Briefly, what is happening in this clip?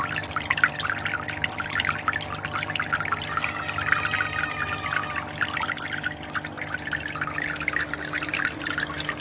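Water trickling and splashing steadily from a spout into an aquarium, over a steady low hum.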